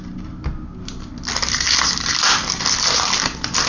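A plastic trading-card pack wrapper crinkling as it is torn open and pulled off the cards, a run of crackling starting about one and a half seconds in.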